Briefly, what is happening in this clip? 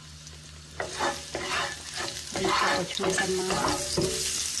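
Minced garlic frying in oil in a nonstick pan, stirred and scraped with a wooden spatula.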